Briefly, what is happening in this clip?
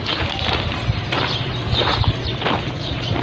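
Footsteps crunching on loose gravel at a walking pace, over a low steady hum.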